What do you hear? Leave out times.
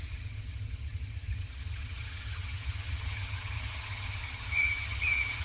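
Steady rain hiss with a few short groups of bird chirps.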